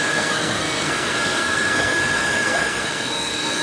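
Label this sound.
steam locomotive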